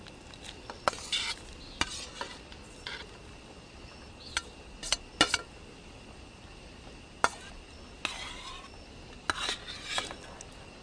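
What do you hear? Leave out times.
Cooking utensils clinking and knocking against pots and dishes in scattered strikes.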